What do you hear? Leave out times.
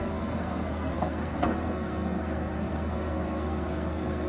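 Tata Hitachi 220 crawler excavator's diesel engine running steadily as it digs.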